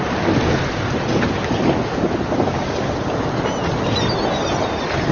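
Steady wind and water noise on the open deck of a motor yacht at sea, with a few faint high chirps around the middle.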